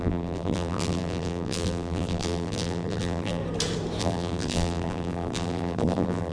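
Several dogs shifting on a hardwood floor: irregular light clicks and taps of claws, over a steady low hum.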